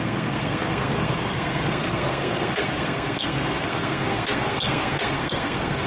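Six short, sharp clicks spread over about three seconds, as hands work a button just sewn onto a knitted pouch, over a steady background hum.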